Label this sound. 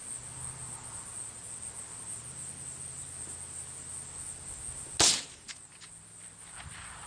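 rifle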